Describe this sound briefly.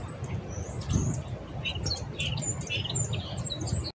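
Black-capped chickadees calling with short, high, thin chirps.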